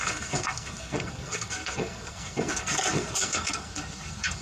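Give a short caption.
Puppies suckling from their mother.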